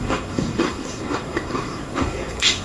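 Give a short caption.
Pocky biscuit sticks being bitten and chewed up close, giving crisp crunches.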